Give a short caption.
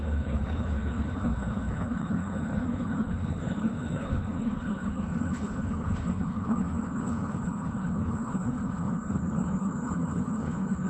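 Train approaching through a railway tunnel: a steady, loud rumble that echoes in the tunnel, with a faint high whine over it.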